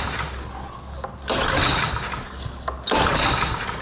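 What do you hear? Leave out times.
Honda GCV160 small engine on a pressure washer being pull-started by its recoil rope.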